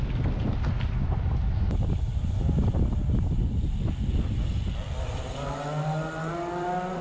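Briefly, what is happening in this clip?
Wind rushing over an action camera's microphone while riding a bicycle along a street, with road noise underneath.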